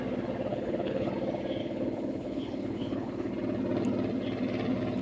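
Steady low mechanical drone of a running machine, holding an even pitch throughout.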